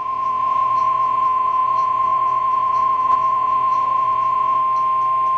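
A Midland NOAA weather radio sounds its steady, single-pitch warning alert tone of about 1050 Hz, which signals that a warning message is about to follow. The tone gets louder about half a second in, and there is a faint click about halfway through.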